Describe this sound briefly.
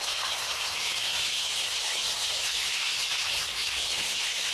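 Shower running.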